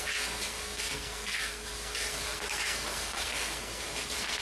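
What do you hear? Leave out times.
Soft, irregular rustling and shuffling of layered silk court robes and feet as people walk in and kneel down, over a faint steady hum.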